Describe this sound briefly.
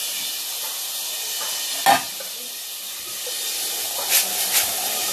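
Marinated mutton sizzling in a metal kadai, with a metal spatula scraping and knocking against the pan as it is stirred.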